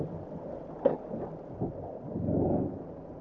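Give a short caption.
Heavy rain pattering on a Land Rover Defender 110's bonnet-mounted camera, over a low rumble from the vehicle crawling across rough, wet ground.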